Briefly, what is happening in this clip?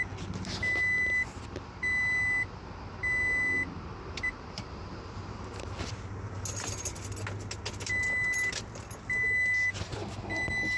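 Toyota Tacoma door chime.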